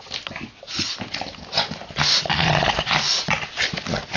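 Boston terrier making play noises while tugging at a toy, among irregular short knocks and rustles.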